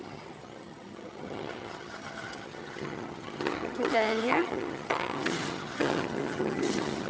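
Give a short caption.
A few light knocks and clatters as small plastic and glass containers are handled on a table.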